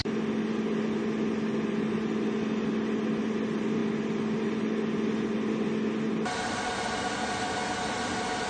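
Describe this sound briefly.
Steady low drone of an MC-130J Commando II's four turboprop engines, heard inside the aircraft in flight.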